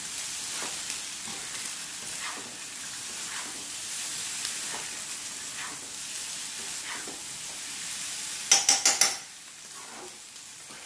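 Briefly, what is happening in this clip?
Tofu and egg sizzling in a stone-coated wok while a spatula stirs and scrapes through them.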